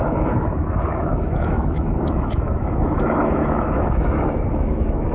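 Helicopter flying, a steady low drone of rotor and engine.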